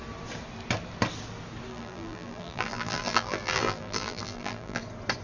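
Metal tongs setting lumps of burning charcoal on the metal lid of a dough-sealed cooking pot: sharp clicks and light clatters of tongs and charcoal on metal, a few single ones, then a busy run about two and a half to three and a half seconds in.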